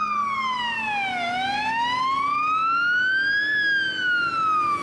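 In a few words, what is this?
fire engine siren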